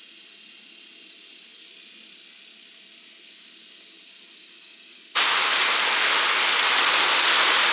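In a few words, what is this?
rain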